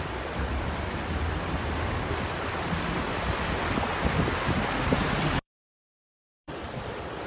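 Floodwater rushing and churning against moving vehicles, with a low rumble underneath. The sound cuts out completely for about a second, then a quieter, steady rush of water and wind returns.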